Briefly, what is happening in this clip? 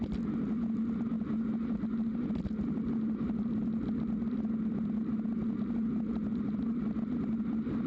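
Steady, loud riding noise from a camera mounted on a Giant Roam 2 hybrid bicycle: wind and the shaking of the mount over the tyres rolling on pavement.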